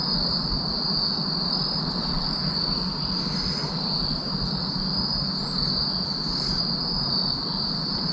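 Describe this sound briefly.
Insects trilling in a steady, unbroken high-pitched drone.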